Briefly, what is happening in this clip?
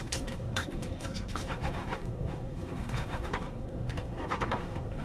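Fabric rustling with scattered light clicks and knocks as a green-screen backdrop cloth is unhooked and pulled down, over a faint steady hum.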